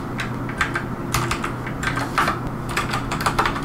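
Computer keyboard being typed on, an irregular run of quiet keystroke clicks over a faint steady low hum.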